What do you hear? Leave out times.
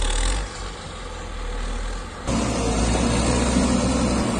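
Caterpillar 120K motor grader's diesel engine running steadily as the machine works the dirt roadbed.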